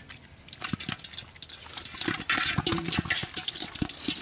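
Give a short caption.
Live fish being picked out of a wet cast net and dropped into a metal pot.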